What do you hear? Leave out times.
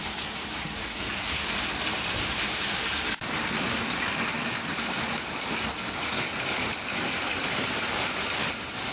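Battery-powered Plarail Advance toy Shinkansen trains running on plastic track close by: a dense, steady rattling whir of small motors and plastic wheels.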